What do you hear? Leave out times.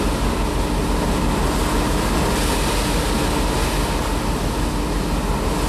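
Passenger ferry under way at sea: a steady engine hum with the rushing wash of water and wind against the microphone.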